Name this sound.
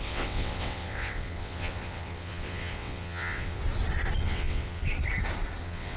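crow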